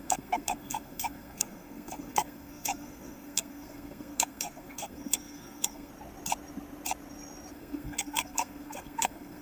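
Computer mouse clicking irregularly and faintly, some clicks in quick pairs, as vector lines are selected one after another in CAD software, over a faint steady hum.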